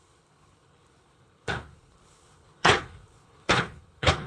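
Hinged plywood bed-platform lid closing onto its wooden frame, about five wood-on-wood thuds, the last three in quick succession near the end. Bare wood meets wood here: no felt pads are fitted yet.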